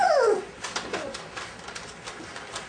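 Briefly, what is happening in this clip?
A litter of five-week-old Brittany puppies whining and yelping almost without pause, in short calls that slide down in pitch.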